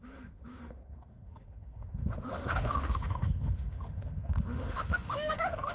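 Domestic tom turkey gobbling: two short calls, then longer runs of quick repeated calls through the middle and near the end.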